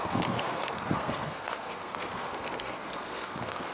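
Footsteps and a dog's paws on asphalt during a walk beside a bicycle: irregular soft steps with scattered light clicks.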